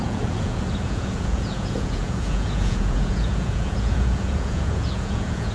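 Steady low background hum and noise, with a few faint short high chirps now and then.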